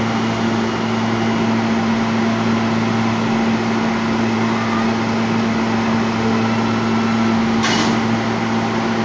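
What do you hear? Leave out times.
Steady hum of a New York City subway train standing in the station with its doors open, its air conditioning and auxiliary equipment running.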